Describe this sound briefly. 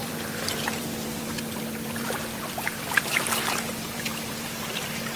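Steady hum of a ship's engine on the river.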